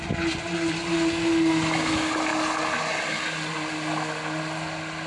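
Radio-controlled fishing bait boat's electric motors whining steadily as it speeds past close by, with water spray hissing off the hull; loudest about one and a half seconds in, then fading as the boat moves away.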